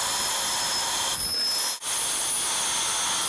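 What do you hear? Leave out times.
Handheld electric circular saw starting up at full speed and cutting through a wooden broom-head block, its blade running into the metal staples that hold the bristles.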